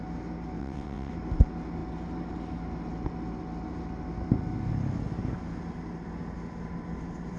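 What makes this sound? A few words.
machine hum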